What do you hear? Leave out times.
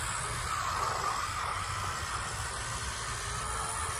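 Radio-controlled scale model tractor working in loose soil.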